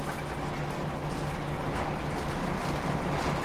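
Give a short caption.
Scania L94UB single-deck bus heard from inside the saloon while driving.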